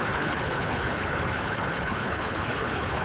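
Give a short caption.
Diesel-electric locomotive engine running steadily with a low, even rumble.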